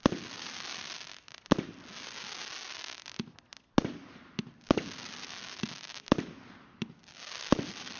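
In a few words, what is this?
fireworks cake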